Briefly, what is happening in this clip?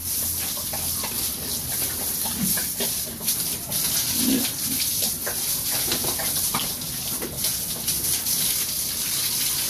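Water from a hose spraying steadily onto pigs and the wet concrete floor of their pen, with pigs grunting briefly now and then.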